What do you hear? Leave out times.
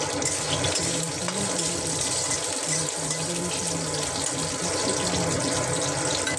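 Cashew nuts frying in hot oil in a wok, a steady sizzle.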